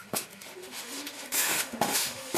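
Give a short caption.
Wooden window-frame pieces being handled on a concrete floor: a few sharp knocks of wood against wood and concrete, with scraping and rubbing as the frames are shifted into place.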